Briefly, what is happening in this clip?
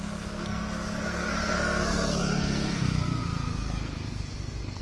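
A motor vehicle driving past on the road.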